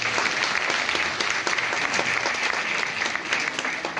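Audience applauding, many hands clapping at once; it starts suddenly and thins out to a few scattered claps near the end.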